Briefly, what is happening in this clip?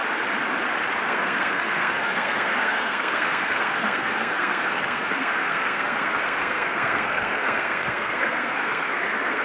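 Shallow creek water rushing and babbling over a rocky riffle, a steady even rush.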